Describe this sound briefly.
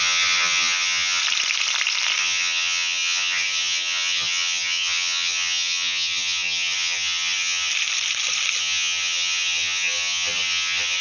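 Sliced onion and ginger sizzling steadily in hot oil in a wok, stirred with a spatula, with scattered light knocks and scrapes of the spatula against the pan.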